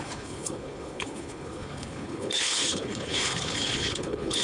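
DeWalt cordless impact wrench triggered briefly about two and a half seconds in, a short loud whir, followed by two shorter bursts, among scattered clicks of the tool being handled.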